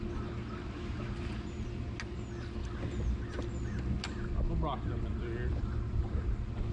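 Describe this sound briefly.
Steady low hum of a bass boat's electric trolling motor, with several sharp clicks scattered through it.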